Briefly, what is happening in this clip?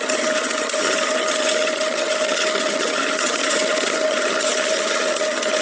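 Stick-welding arc from a Fubag IR-200 inverter welder, crackling and sizzling steadily as the electrode burns, with a steady thin whine underneath.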